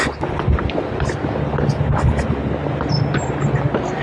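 Footsteps going down stone steps: irregular light taps and scuffs. A brief high chirp comes a little after three seconds in.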